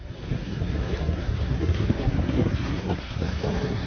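Wind buffeting a phone's microphone outdoors: a low, gusty rush that swells about half a second in and then stays steady.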